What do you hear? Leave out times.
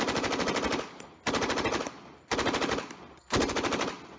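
Rapid automatic gunfire from a film scene, in long sustained bursts.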